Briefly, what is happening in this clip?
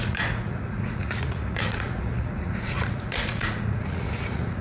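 Oracle cards being flipped through by hand one at a time, each card giving a short crisp tap as it is slid off the stack and laid down.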